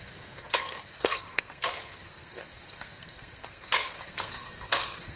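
Steel practice rapier blades striking each other in cuts and parries. There is a quick run of four clinks about half a second in and three more around three and a half to four and a half seconds in, each with a short metallic ring.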